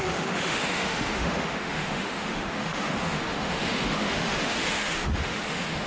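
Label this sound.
ocean waves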